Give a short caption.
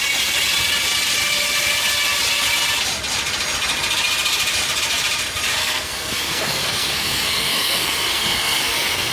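Sawmill's circular saw, belt-driven by a Case steam traction engine, cutting wood with a steady high whine that drops away briefly a few times between cuts, over the running of the machinery.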